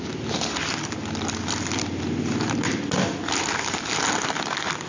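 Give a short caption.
Plastic courier mailer crinkling and rustling as it is cut open with scissors and pulled apart: an irregular run of crackles.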